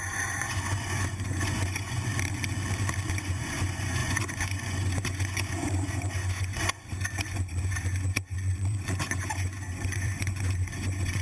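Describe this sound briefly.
Mountain bike rolling along a dirt singletrack, heard through a GoPro on the bike or rider: a loud, steady rumble of wind and trail vibration with scattered knocks and rattles.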